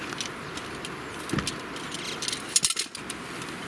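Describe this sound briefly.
Shock-corded tent pole sections clinking and clicking together as they are unfolded and joined.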